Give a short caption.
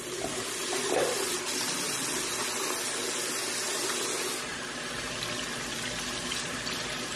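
Water running from a bathroom mixer tap into the sink while hands are rinsed under the stream.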